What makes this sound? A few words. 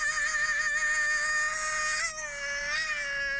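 man's voice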